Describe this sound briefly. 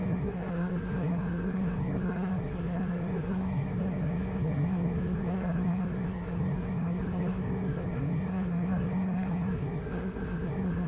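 Mahindra 1526 tractor's diesel engine idling steadily.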